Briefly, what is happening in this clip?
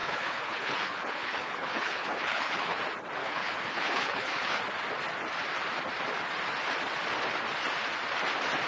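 Steady rushing wind and road noise from a bicycle ride along a road, with wind buffeting the microphone.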